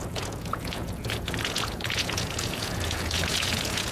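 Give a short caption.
Water pattering and splashing down as a soaked towel is twisted and wrung out.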